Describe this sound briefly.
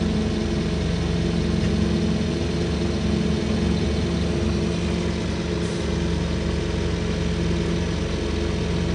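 Scania N230UD OmniDekka double-decker bus's five-cylinder diesel engine running steadily at low revs, heard from inside the passenger saloon, largely idling in stop-start traffic.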